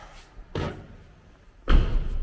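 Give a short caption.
A few knocks and handling bumps.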